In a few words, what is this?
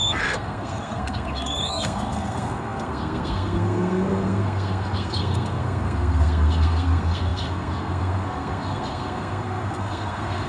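hawk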